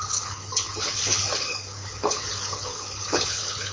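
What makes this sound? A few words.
stirring pot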